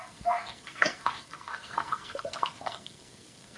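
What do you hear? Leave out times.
A cat splashing and scooping water in a plastic water bowl with its paw: irregular small splashes, plops and drips.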